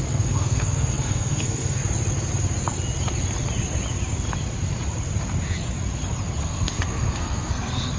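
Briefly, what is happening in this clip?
A steady, high-pitched insect drone.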